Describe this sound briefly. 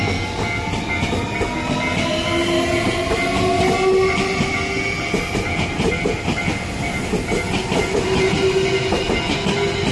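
Nankai 8300 series electric train pulling away.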